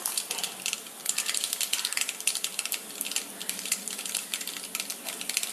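Mustard seeds popping in hot coconut oil in a stainless steel pot: rapid, irregular crackling pops over a light sizzle as the seeds splutter during tempering.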